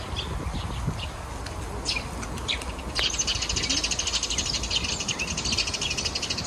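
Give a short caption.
A cat chewing and nibbling at its own claws.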